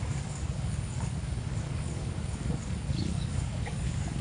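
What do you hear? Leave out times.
Riverside ambience: a steady low rumble under many short, high bird chirps, with a thin steady high-pitched whine.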